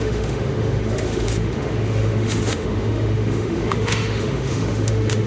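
Steady low hum of a supermarket's refrigerated meat case and store machinery, with a few light clicks scattered through.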